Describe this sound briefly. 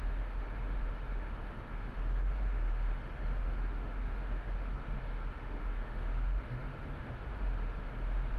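Steady low road and engine rumble inside a moving car's cabin, picked up by a windshield-mounted dashcam.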